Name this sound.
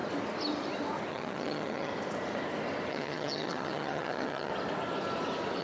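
birds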